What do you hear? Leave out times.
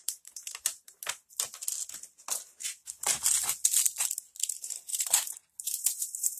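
Packaging crinkling and rustling as slime-kit items are handled and taken out of their box: irregular crackles with a few short pauses.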